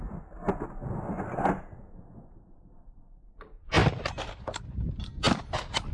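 Shotgun shots at steel targets, each a sharp report, with the high ring of struck steel plates after the first shots. A quick string of shots and hits comes in the second half.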